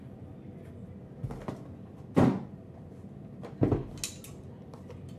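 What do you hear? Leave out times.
Hands handling a cardboard trading-card hobby box and a clear plastic card case: scattered knocks and taps as they are set down and moved.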